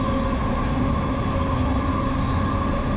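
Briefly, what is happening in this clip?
AirTrain JFK car (Bombardier ART 200) running at speed along its elevated guideway, heard from inside the car. A steady rumble of the running gear on the track carries a steady whine in several tones.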